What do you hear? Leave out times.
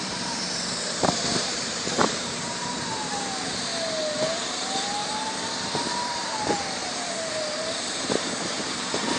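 Emergency vehicle siren wailing.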